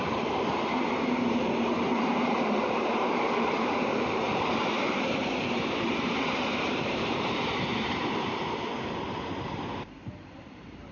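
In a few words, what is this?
train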